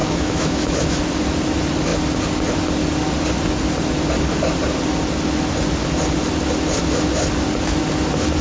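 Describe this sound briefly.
Pencil scratching on paper in short sketching strokes, over a faint steady hum.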